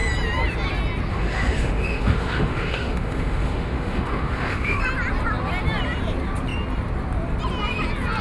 DaJia Riverside Park, Taipei City - Children play area
Children play area, Holiday, Sunny mild weather, Binaural recordings, Zoom H4n+ Soundman OKM II